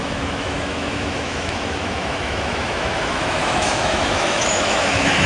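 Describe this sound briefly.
Steady rush of road traffic on the highway beside the airport, mixed with the distant noise of jet airliners' engines.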